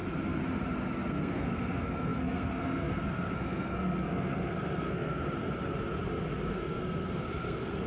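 Interior running noise of a Tokyo Metro 9000 series subway car: the Mitsubishi IGBT-VVVF inverter and traction motors whine in steady tones over the low rumble of wheels on rail as the train runs into a station, growing slightly quieter toward the end.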